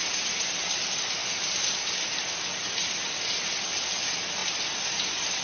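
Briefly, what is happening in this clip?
Steady rain: an even, unbroken hiss flecked with the faint patter of single drops.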